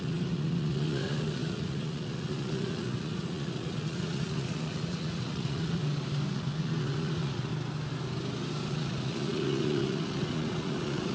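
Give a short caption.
Supercar engine idling steadily.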